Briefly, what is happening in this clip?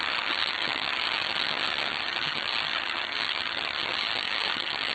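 Steady rustling crackle of dry fallen leaves churned up by a husky team's paws and the rig moving along a leaf-covered trail.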